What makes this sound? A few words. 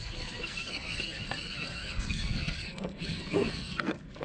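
fishing reel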